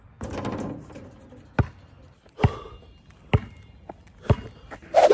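A basketball bouncing on concrete: four sharp bounces a little under a second apart, after a short rustling noise, then a loud rushing burst near the end.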